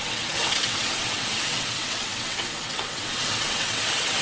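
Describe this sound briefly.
Soy sauce, oyster sauce and water sizzling and bubbling in a frying pan over high heat, with a wooden spatula stirring mushrooms and onions through the sauce.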